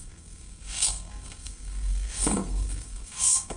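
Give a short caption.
A hardcover book being handled: a few brief rustles and rubs of its cover and paper pages as it is turned over and opened.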